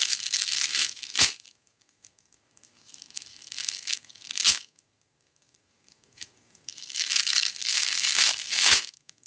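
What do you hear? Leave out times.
Red metallic foil gift wrap being crinkled and torn open by hand, in four separate bursts of crackling with pauses between them. Several bursts end in a sharp click.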